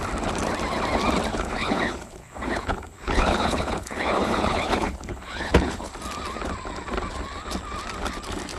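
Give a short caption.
RC rock crawler's motor and gears whining, the pitch wavering with the throttle, as it crawls over creek-bed rocks, heard from on board.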